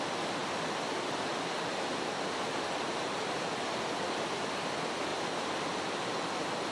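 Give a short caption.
Mountain stream rushing over rocky cascades.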